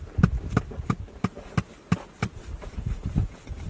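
Paintbrush bristles sweeping grit and dirt off fossil bone in a rock bed: a regular run of short scratchy ticks, about three strokes a second.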